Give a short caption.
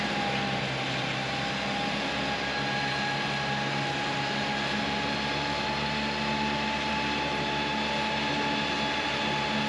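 John Deere 3046R compact tractor's diesel engine running under load with its 72-inch mid-mount mower deck engaged, cutting tall grass, with a steady whine over the engine.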